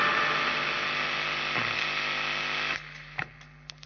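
The last electric guitar chord, played through a Triungulo Lab WH-X wah pedal, rings out and fades into steady amplifier hum and hiss. About three seconds in, a click cuts off most of the hiss, and a couple of faint clicks follow.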